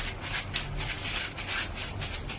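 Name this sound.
plastic gloves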